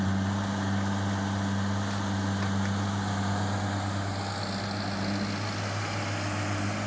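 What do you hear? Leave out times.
Tata Hitachi crawler excavator's diesel engine running steadily with a constant low hum while the machine digs and swings loads of wet mud. A few sharp knocks stand out above it.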